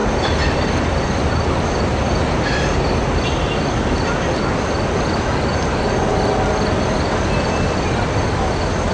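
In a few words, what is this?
insects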